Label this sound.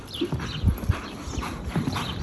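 horse hooves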